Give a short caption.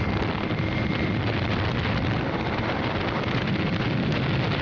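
Simson two-stroke moped running steadily at road speed, largely buried under wind rushing over the microphone.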